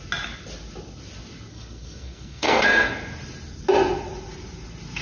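A metal spoon clinks and knocks against an aluminium pot as margarine is spooned in, with two louder knocks, the second one ringing briefly. Near the end the margarine begins to sizzle in the heating pot.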